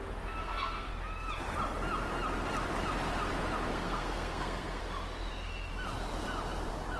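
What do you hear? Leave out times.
A flock of birds calling: short calls that fall in pitch, coming singly and in quick runs, over a faint steady hiss.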